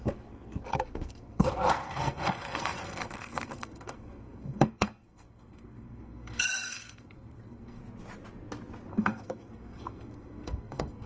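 Dry dog kibble rattling as it is scooped out of a plastic storage bin, with clicks and knocks from the bin and cabinet. A brief squeak comes about six and a half seconds in.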